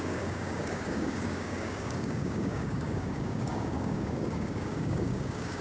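Inline skate wheels rolling over rough concrete strewn with small rocks: a steady rumble.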